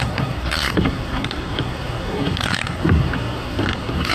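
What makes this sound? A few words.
ratchet wrench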